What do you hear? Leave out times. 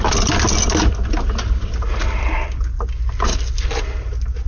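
Metal drain-cleaning cable rattling and clicking as it is handled at a cast-iron sewer cleanout.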